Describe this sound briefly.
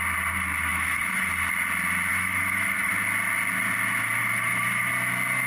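Onboard sound of a Formula Sheane single-seater's Rover 1800cc engine running at racing speed.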